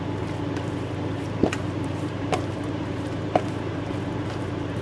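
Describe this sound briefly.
Steady hum of an induction cooktop heating an enamelled cast-iron pot.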